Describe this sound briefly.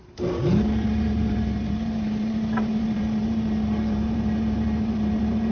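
Table saw fitted with a molding head cutter.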